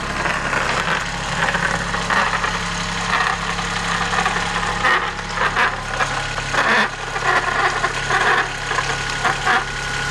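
Compact tractor engine running steadily at low revs as its loader bucket pushes a 2x4 against a wooden half-barrel planter, with irregular short knocks and scrapes as the barrel is shoved along concrete.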